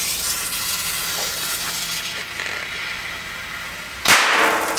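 Lit M-150 firecracker's fuse hissing for about four seconds, then one sharp bang with a short ring after it, and a small pop just before the end.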